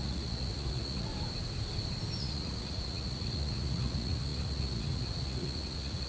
Békés, Hungary - Hometown night ambient
Hometown night ambient
DR-44WL, integrated microphones.
Early night soundscape, birds (phesant and others I don't know), Melolontha melolontha, small frogs(?) lurking around.
Dog barking and passing cars.
The location is approximate due privacy concerns.